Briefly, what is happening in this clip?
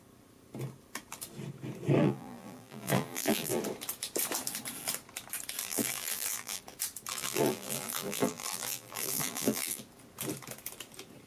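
Plastic toy night-vision goggles handled, their clear protective film crinkling and the plastic frame clicking.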